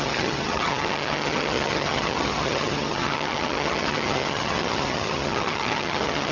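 Air-resistance rowing machine's flywheel fan whooshing, swelling with each drive stroke and fading on the recovery, about once every two and a half seconds.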